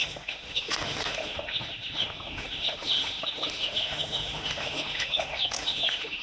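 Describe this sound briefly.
A large brood of young chicks peeping continuously, many short high chirps overlapping.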